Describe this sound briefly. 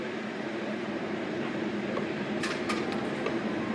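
Jugs football passing machine running steadily with its wheels whirring, slowly growing louder.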